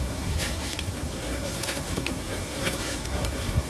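Flies buzzing faintly and steadily, with a few light clicks.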